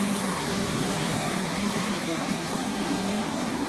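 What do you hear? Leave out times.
A pack of quarter midget race cars running laps on a small oval, their small single-cylinder engines buzzing at high revs, getting louder as the cars come closer.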